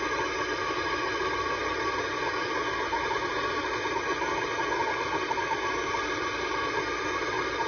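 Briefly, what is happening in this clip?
Handheld gas soldering torch burning with a steady hiss, its flame heating a copper water pipe joint for sweat-soldering.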